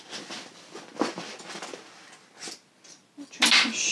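Soft, irregular rustling and small knocks of hands rummaging through a fabric tote bag, with one short, louder rustle near the end.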